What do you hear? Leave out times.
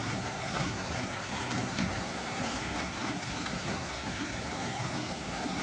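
Steady rush of water pouring from a play structure's overhead fountain and splashing onto the slide and into the pool.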